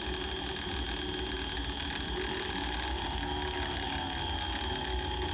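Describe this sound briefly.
Small electric hobby motors of a laser projector whirring as they spin its mirror mounts.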